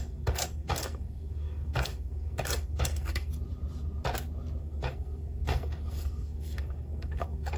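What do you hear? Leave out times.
Handheld adhesive tape runner laying short strips of tape onto cardstock.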